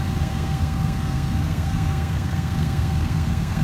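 Steady low mechanical hum with a thin steady tone above it: the constant drone of running machinery such as fans or refrigeration.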